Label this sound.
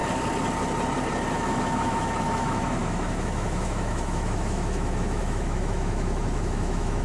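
truck engine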